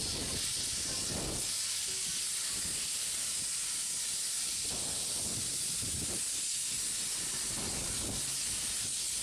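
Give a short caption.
Victorian Railways K-class steam locomotive K183 starting away, its open cylinder drain cocks blowing a loud steady hiss of steam.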